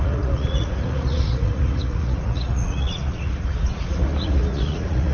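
Birds chirping: short, scattered high calls over a steady low rumble.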